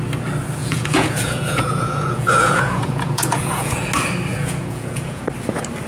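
Scattered clicks and knocks over a low steady hum, the loudest about five and a half seconds in: the buttons of a four-slot stainless steel toaster being pressed and the phone being handled.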